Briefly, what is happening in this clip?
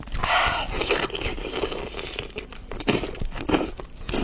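Close-miked eating of a large blood sausage: a rapid run of wet bites, smacks and mouth clicks as she bites and chews.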